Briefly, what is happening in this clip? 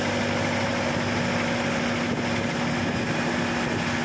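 Changfa CF608 half-feed crawler combine harvester's diesel engine running steadily as the machine creeps forward on its tracks.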